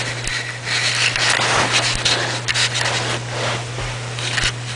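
Handling noise from a camera being moved and set in place: scattered clicks, rubs and light knocks, busiest in the first half, over a steady low hum.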